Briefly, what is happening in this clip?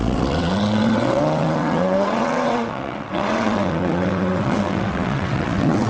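Performance car engines accelerating away one after another.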